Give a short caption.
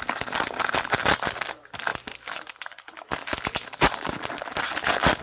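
Foil wrapper of a trading-card pack crinkling and tearing as it is ripped open by hand, with many sharp crackles and clicks.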